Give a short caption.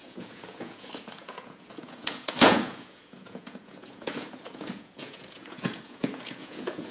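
Cardboard packaging rustling, scraping and creaking as a cardboard insert held in with hot glue is worked out of its box.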